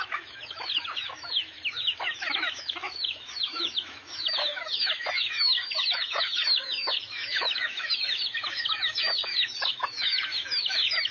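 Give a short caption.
A flock of native chickens calling.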